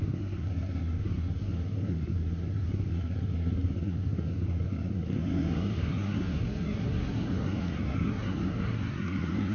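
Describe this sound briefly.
Quad bike (ATV) engine running as it rides a trail, a steady low hum.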